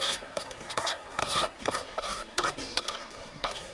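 Metal spoon stirring and scraping around an aluminium pot of wet salad, an irregular run of clinks and scrapes. Near the end the pot is tipped and scraped out.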